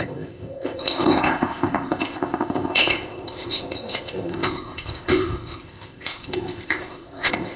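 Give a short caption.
Irregular metallic clicks and clinks of a hand wrench working a bolt on a steel TV wall bracket, some with a short ring, as the bracket bolts are tightened to the wall.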